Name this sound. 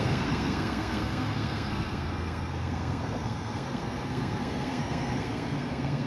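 fire engine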